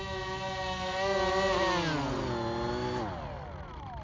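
The XK X520 RC plane's twin electric motors and propellers whining at a steady pitch. About one and a half seconds in the whine slides down in pitch, then drops away and fades near the end as the motors are throttled back and spin down.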